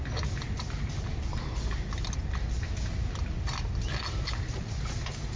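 Scattered small clicks and scrapes as a new spark plug in a socket on an extension is turned by hand into the cylinder head of a Subaru EJ20 boxer engine, metal tool knocking lightly against engine parts, over a low steady rumble.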